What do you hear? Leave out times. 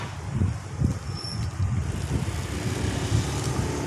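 Road traffic.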